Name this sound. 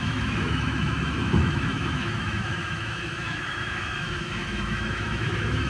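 truck engine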